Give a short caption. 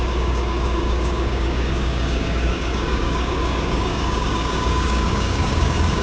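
Lexus GX470's 4.7-litre V8 idling with a steady low rumble.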